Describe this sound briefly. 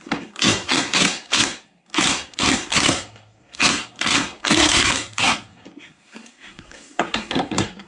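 Power drill with a 10 mm socket running in repeated short bursts, undoing the bolts that hold a dirt bike's seat, with clicks and clatter between runs.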